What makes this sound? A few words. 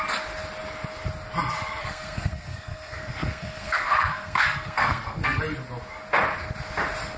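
breathing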